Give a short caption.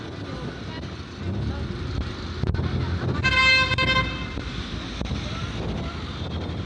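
City street traffic running steadily.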